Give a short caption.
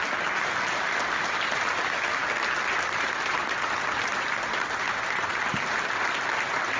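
Standing ovation: a large audience clapping loudly and steadily, a dense wash of applause that never lets up.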